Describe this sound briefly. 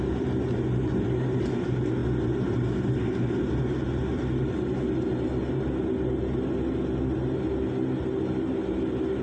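Airliner engines heard inside the passenger cabin as a steady, loud hum and rush.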